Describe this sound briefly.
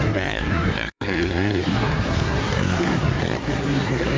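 A pack of motocross motorcycles racing past, engines running hard, with rising and falling pitch as riders rev and shift.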